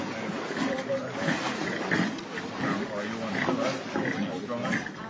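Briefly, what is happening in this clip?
Indistinct, muffled voices over rough, continuous background noise.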